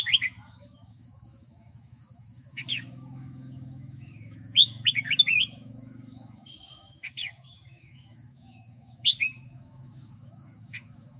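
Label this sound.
bulbul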